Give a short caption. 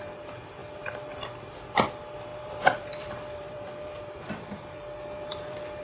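Sharp plastic clicks and snaps as the case of a Totolink S505 five-port network switch is pried apart and its circuit board worked out.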